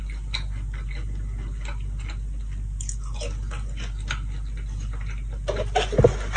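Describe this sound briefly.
A person chewing thick fried potato, with soft crunches and mouth clicks.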